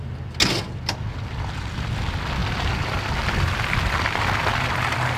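Two sharp knocks about half a second in, a hatch being shut on the truck's canopy, then a Toyota Tundra pickup towing a camper trailer drives past on a dirt road, its tyre and engine noise building as it comes by.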